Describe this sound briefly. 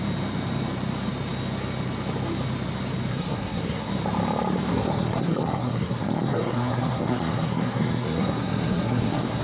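Light aircraft's propeller engine running at low taxi power, heard from inside the cockpit.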